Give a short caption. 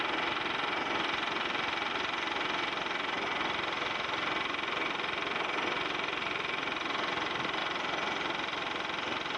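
Film projector running: a steady mechanical whir with a fast, even clatter underneath.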